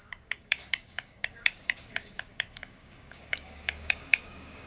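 Rose-ringed parakeet's beak clicking as it bites at a plastic toothbrush held to its face: a rapid run of sharp clicks, about four a second, with a short break about three seconds in.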